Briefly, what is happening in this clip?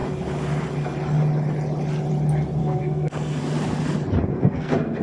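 Outboard motors of a rescue boat running steadily under way, a low even drone with water rushing past the hull.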